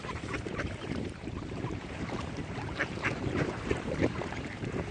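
Mallard ducks quacking: a string of short, separate calls, the loudest about three seconds in, over a steady low rumble.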